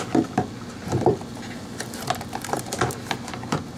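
Cured resin coasters being worked out of a flexible coaster mold: a run of small irregular clicks and crackles as the mold is bent and the resin pulls free, with sharper snaps just after the start and about a second in.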